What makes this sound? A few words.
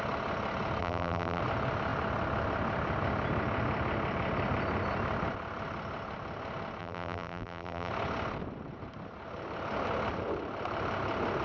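traffic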